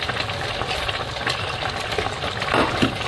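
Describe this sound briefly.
Food being arranged by hand in a stainless steel bowl: faint rustling and small scattered clicks.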